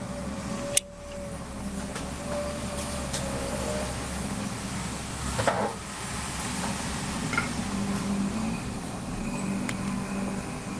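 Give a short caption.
Steady low rumble of background noise, with a few sharp clicks and knocks as small tools and parts are handled on a workbench.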